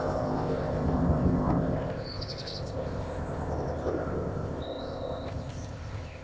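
Outdoor ambience: small birds chirping, with a short trill of quick repeated notes, over a steady low hum.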